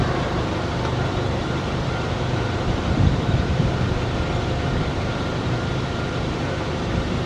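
Steady hum of a car idling at a standstill, heard from inside the cabin.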